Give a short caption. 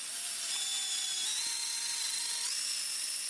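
A cordless drill boring a hole through the metal side wall of a scooter deck. Its motor whine climbs in pitch in a few steps.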